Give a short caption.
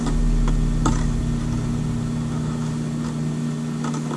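A steady low hum, with a few faint ticks from thin wire leader being twisted by hand into barrel wraps.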